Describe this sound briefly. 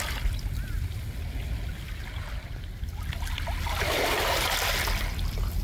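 Small waves washing up and draining back over a beach of smooth round pebbles (mongdol).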